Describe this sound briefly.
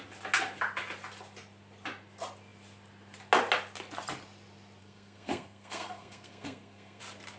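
Food containers, jars and produce being lifted out of a refrigerator and set down, a scatter of short knocks and clicks over a steady low hum.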